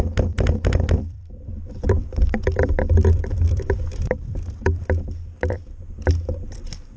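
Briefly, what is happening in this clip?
A player's footsteps and gear rattling as they move fast across grass, heard as sharp irregular clicks and knocks, some in quick clusters, over a low rumble of wind and handling on a body-mounted camera.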